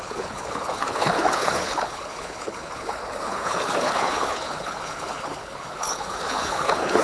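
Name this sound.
waves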